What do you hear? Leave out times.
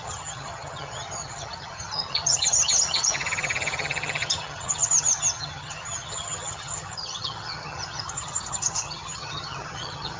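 Common nightingale singing.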